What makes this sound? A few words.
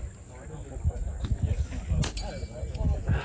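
rifle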